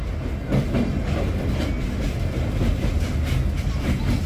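Sagano sightseeing train's carriage rumbling steadily along the rails, heard from aboard, with a few irregular clicks of the wheels over the track.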